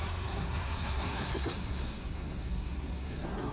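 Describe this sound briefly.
Deep, steady engine rumble as the V12 LS-swapped Kia Pregio van pulls away, heard from inside the car following it.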